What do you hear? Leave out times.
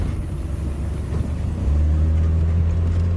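Car engine and road noise heard from inside the cabin of a moving car.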